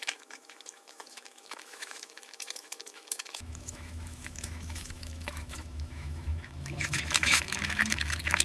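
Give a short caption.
Close-miked eating.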